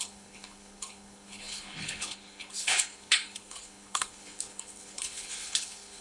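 Scattered light clicks and knocks, like metal tools and parts being handled, over a steady low electrical hum.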